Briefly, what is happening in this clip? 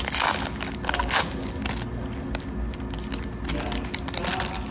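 Foil wrapper of a trading-card pack crinkling and tearing as it is ripped open by hand.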